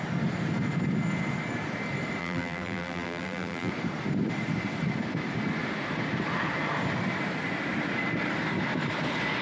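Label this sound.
jet engine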